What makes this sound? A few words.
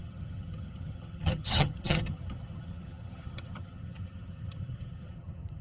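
cordless driver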